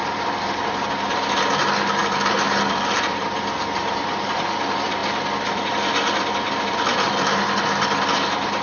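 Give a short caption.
Drill press motor running with a steady hum while a Forstner bit bores into a wooden board, the cutting noise swelling several times as the bit is fed down.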